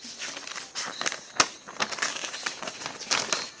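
Sheet of paper rustling and crinkling as it is handled and moved, with irregular small crackles and one sharp tap about one and a half seconds in.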